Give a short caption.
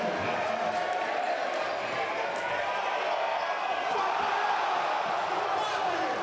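A basketball being dribbled on a hardwood gym floor, with indistinct voices of players and a crowd echoing in a large hall.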